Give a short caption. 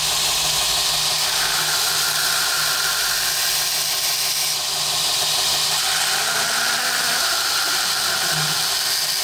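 Hammer striking a steel eyelet-setting tool to flare eyelets through a Kydex sheath.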